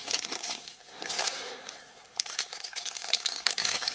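Plastic packaging crinkling and rustling in irregular bursts as it is handled.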